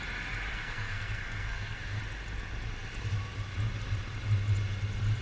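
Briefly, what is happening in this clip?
Yamaha XMAX 250 scooter on the move, its single-cylinder engine running under wind noise on the microphone.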